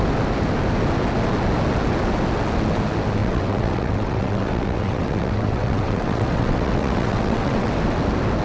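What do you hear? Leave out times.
Model airplane's motor and propeller droning under heavy wind rush on an onboard camera.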